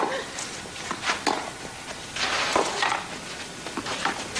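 Tennis rally on a clay court: about four sharp racket strikes on the ball, a little over a second apart, over the low murmur of a stadium crowd.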